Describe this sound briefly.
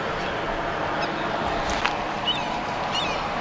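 Birds calling.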